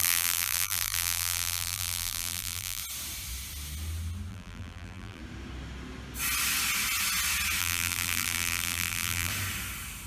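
Air hissing in two long bursts as the floor-framing tables' pneumatic actuators are operated, first raising the rows of upright posts and then lowering them, over a steady low hum.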